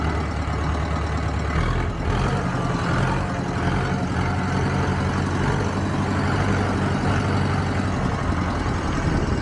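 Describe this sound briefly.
A farm tractor's diesel engine running steadily, heard close from the driver's seat.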